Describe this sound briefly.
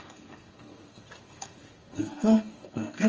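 Small fishing tackle clicking and rattling as a hand rummages through a tackle box: scattered faint clicks.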